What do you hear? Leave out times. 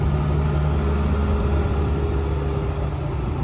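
Caterpillar 3126 six-cylinder diesel engine of a medium-duty truck running.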